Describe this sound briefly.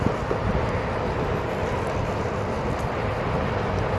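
Onewheel Pint electric skateboard rolling downhill while carving, its hub motor giving a low hum that shifts in pitch with speed, over tyre noise on pavement and wind on the microphone. A few short knocks come through.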